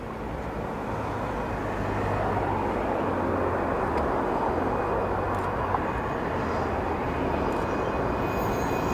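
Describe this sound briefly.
An Irish Rail 071 Class diesel locomotive (EMD two-stroke V12) hauls an engineering train past.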